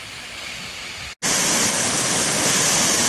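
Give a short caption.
Waterfall pouring into a rock plunge pool: a steady rushing of falling water.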